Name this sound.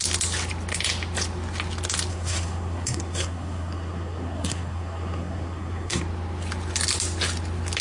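slime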